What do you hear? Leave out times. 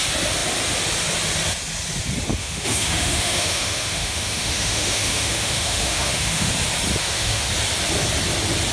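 Self-serve car wash pressure-washer wand spraying water onto a pickup truck's tyre, wheel well and door panels: a loud, steady hiss of high-pressure spray over a low hum.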